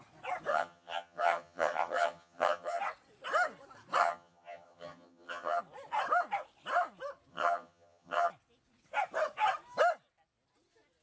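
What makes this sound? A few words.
dog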